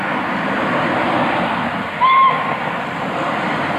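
Steam locomotive working with a steady rushing noise, giving one short whistle blast about two seconds in.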